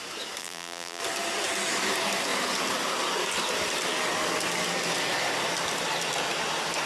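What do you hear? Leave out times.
A large-scale garden-railway model train rolling past on its track: the wheels rush and click over the rail joints, with a faint low motor hum.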